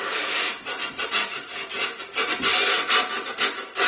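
Hand sanding with a foam sanding block rubbed back and forth along a plywood edge: uneven, quick scratchy strokes, rolling the edge into a slight round-over.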